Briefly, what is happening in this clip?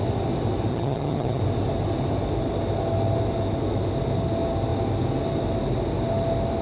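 Vertical wind tunnel for indoor skydiving running at flying speed: a steady, loud rush of air from its fans with a constant high whine.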